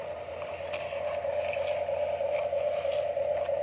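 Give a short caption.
Plastic toy dump truck pushed by hand over sand, its wheels scraping and clicking on the grit, over a steady hum that slowly grows louder.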